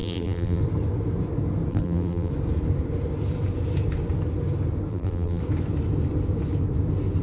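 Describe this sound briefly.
Steady low rumble of a car driving on the road, with engine and tyre noise heard from inside the cabin.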